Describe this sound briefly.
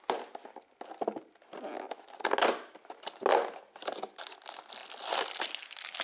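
A few sharp cardboard knocks and rustles as a small bag is pulled from an advent calendar compartment.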